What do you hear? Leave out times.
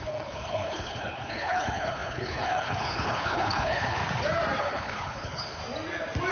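Basketball being dribbled on a hardwood gym floor, with indistinct voices of players and spectators echoing in the hall.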